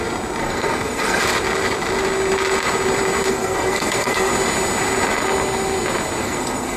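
TIG welding arc on sheet-steel car floor panel: a steady hiss and hum, with a few short crackles about one, two and a half and three and a half seconds in.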